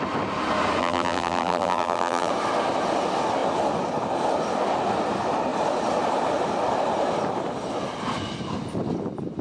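A Class 66 diesel locomotive and its long train of empty ballast wagons rolling past close by, wheels clattering on the rails in a steady loud rumble. The noise fades from about seven and a half seconds in as the wagons draw away.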